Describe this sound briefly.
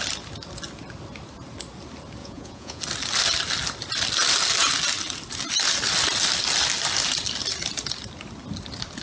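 Thin plastic gloves and a plastic drop sheet crinkling as hands work dye from a squeeze bottle into a rubber-banded fabric mask.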